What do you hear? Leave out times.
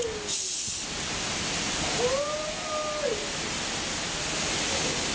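Hurricane wind blowing hard as a steady, loud rush.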